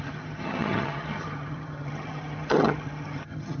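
A quiet outdoor background, then near the end a single loud slam of a car body panel being shut.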